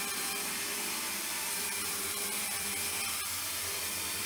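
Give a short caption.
iRobot Roomba 770 robot vacuum running on a hardwood floor: a steady whir of its motors and brushes, with a couple of faint clicks.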